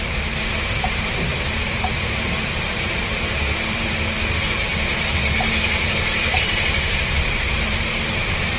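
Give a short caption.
Steady background hum and hiss with a few faint clicks.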